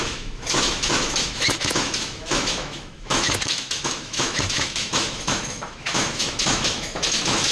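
Airsoft game action: several bursts of rapid clicking from airsoft guns firing, mixed with a steady run of footsteps and knocks.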